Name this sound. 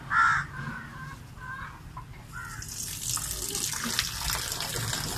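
goat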